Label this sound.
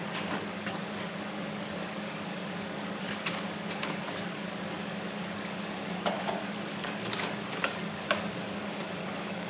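room tone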